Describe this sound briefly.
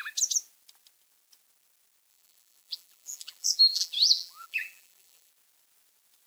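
Small birds chirping in short spells of high, quick, gliding notes, the last spell a fast run of about five repeated notes.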